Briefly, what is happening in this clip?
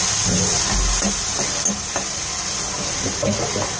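Chopped onion frying in hot butter in a steel kadhai: a steady sizzle.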